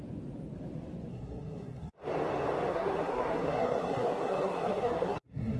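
Passenger train running, heard in three short clips cut together. First comes a low, steady rolling noise, then a louder, steady noise inside the coach for about three seconds, and then the low rolling noise again near the end.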